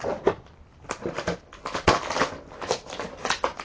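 Plastic toy packaging crackling, with irregular sharp clicks, as it is handled and opened by hand.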